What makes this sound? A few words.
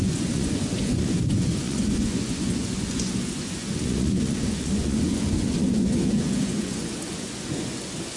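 thunder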